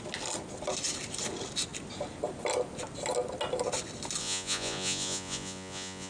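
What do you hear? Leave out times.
Wood-turning chisels and other hand tools picked up and set down on the lathe's wooden board: an irregular scatter of sharp clinks and knocks, wood and steel.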